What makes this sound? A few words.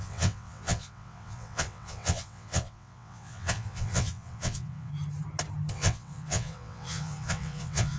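pickup truck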